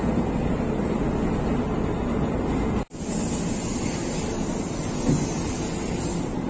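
Steady mechanical din of a cement-bag loading conveyor running as bags come down onto a truck, cutting out for an instant about two and a half seconds in, with a higher hiss for a few seconds after.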